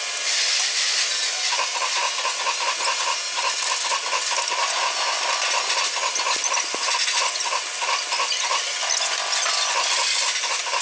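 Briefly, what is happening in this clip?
Busy metal-workshop noise: tools scraping and clattering against sheet metal.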